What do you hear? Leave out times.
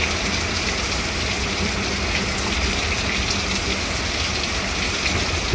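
Steady rain from Hurricane Milton pouring down, an even hiss with a low, fluttering rumble of wind underneath.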